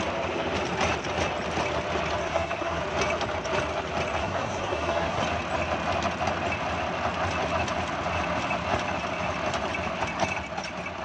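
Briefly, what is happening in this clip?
John Deere 5075E tractor's diesel engine running steadily while it drives a gear-drive rotary tiller through the soil, the tiller's blades churning earth and crop debris in a dense, continuous mechanical din with scattered knocks.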